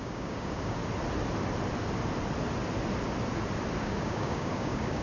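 A swollen, high-running river rushing steadily, a constant even wash of water noise.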